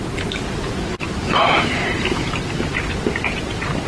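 A person chewing a mouthful of soft tinned burger in gravy, faint, with small scattered mouth clicks.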